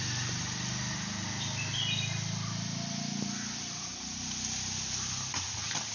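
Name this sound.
vehicle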